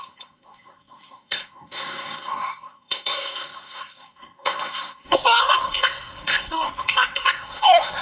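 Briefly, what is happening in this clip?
Food scraped and slid from a metal pan onto a ceramic plate, with scattered clinks and scrapes.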